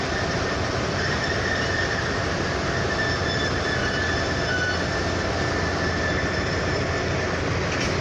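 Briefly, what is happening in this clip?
Diesel locomotives passing at low speed close by, their engines running with a steady drone over the rumble of the wheels.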